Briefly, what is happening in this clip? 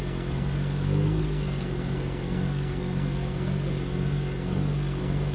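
Ford Mustang engine idling and being revved from the driver's seat.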